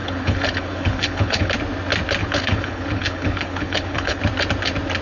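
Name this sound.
computer keyboard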